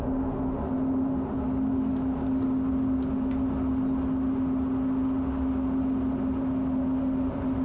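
F-16 cockpit noise in flight: steady jet engine and airflow noise with a constant low hum.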